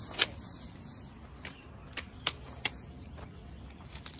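Footsteps on dry leaf litter and a folding metal-framed dog cot being set down, heard as a few sharp clicks and crackles over a steady low rumble.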